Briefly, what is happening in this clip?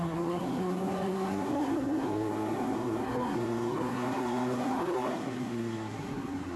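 Ford F-150's 4.2-litre V6 running through a Flowmaster dual exhaust, its engine note holding a steady pitch for long stretches with a few sudden drops.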